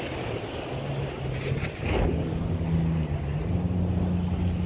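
An engine running with a steady low hum over wind and surf; its pitch steps up about two seconds in and again a little later, as if the throttle were being opened, with a short noise just before the first rise.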